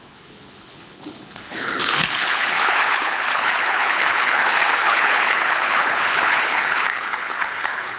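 Audience applauding, starting about two seconds in and tapering off near the end.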